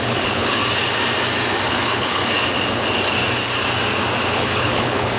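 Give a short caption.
Steady machinery noise of a meat-processing line, with a high steady whine that drops out briefly and returns, and a few faint clicks.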